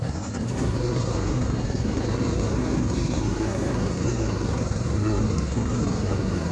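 Motorcycle engine running while riding, a steady drone that gets louder about half a second in.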